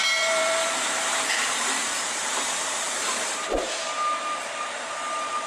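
Concrete mixer truck running, heard as a steady hissing rush of engine and air noise, with one sharp thump just under four seconds in.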